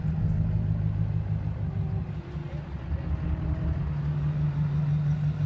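Duramax V8 diesel pickup engine idling steadily with a low, even pulsing drone.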